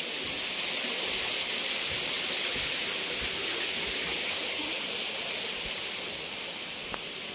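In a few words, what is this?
running water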